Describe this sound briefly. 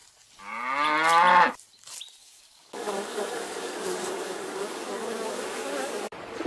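A run of different animal sounds cut one after another.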